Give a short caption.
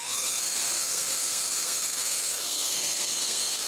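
High-speed grinder running steadily with a high whine over a strong hiss.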